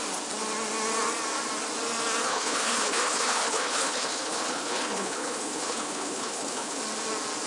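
A mass of honey bees from a newly installed package humming steadily over an open hive.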